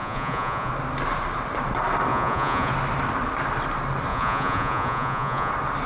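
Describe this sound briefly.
Ice hockey skate blades scraping and carving on the ice in front of the net.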